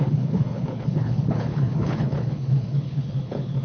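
Electric tram running along its track: a steady low hum with a few short clicks of the wheels on the rails.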